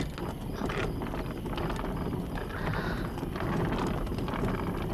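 Small wheels of a rolling suitcase rattling over pavement, a steady rumble dotted with clicks, along with footsteps.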